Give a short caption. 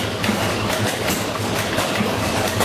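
A National Gas Engine Co. stationary engine running steadily, with a dense, continuous clatter of mechanical knocks over a low running note.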